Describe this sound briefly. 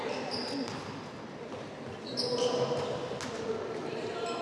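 A handball bouncing on a wooden sports-hall floor, with shouting from players and coaches throughout, echoing in a large hall.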